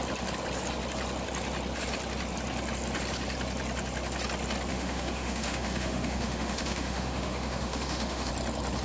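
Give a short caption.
1958 Fordson Dexter tractor's three-cylinder diesel engine running steadily under load as it pulls a 1941 McCormick reaper and binder cutting oats. The binder's moving mechanism clicks and clatters irregularly over the engine.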